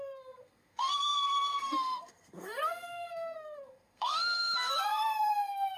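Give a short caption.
Chihuahua howling.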